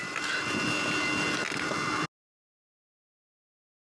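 A vehicle running: a steady hum and rumble with a thin, steady high whine that rises slightly at first. A little over two seconds in, the sound cuts off abruptly into dead silence.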